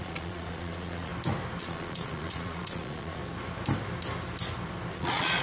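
Gas stove's push-button igniter clicking over and over, a couple of clicks a second at uneven spacing, as the burner is turned to relight it: the flame has gone out and won't catch. A brief louder rush of noise comes about five seconds in.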